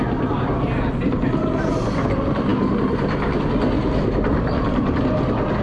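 Splash Mountain log-flume boat climbing a chain lift in a dark tunnel: a steady, dense mechanical clatter of the lift chain and rollers under the log.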